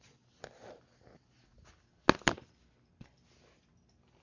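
Handling noise of the recording phone being moved and propped up: scattered light knocks and rustles, with two sharp clicks in quick succession a little past two seconds in.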